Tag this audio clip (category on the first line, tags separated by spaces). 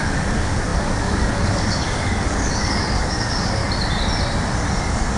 Soundscapes > Nature
artistic-intervention raspberry-pi alice-holt-forest